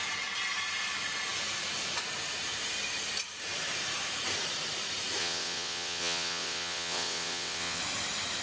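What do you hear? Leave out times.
Vertical hydraulic baler's power unit, an electric motor driving a hydraulic pump, running with a steady, even noise.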